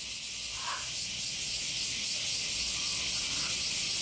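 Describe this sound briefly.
Summer cicada chorus.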